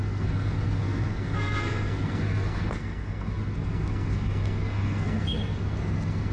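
A vehicle horn toots once, about one and a half seconds in, over a steady low machine hum. A sharp click follows about a second later.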